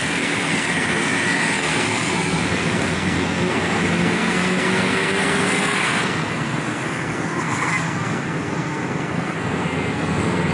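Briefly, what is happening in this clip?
A truck's engine running on the move, its pitch climbing again and again as it speeds up through the gears, over steady tyre and wind noise and the traffic close behind, heard from the open back of the truck.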